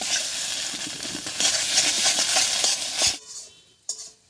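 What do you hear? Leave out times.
Leaf paste frying and sizzling in hot oil in a kadai while a spatula stirs and scrapes it around the pan.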